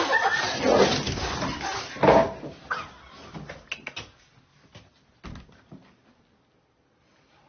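A dog making loud noisy cries for about three seconds, then a door being opened with a few quieter clicks and knocks, the sharpest about five and a half seconds in.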